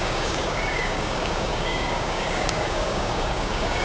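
Steady low background hiss with a few faint, short high chirps.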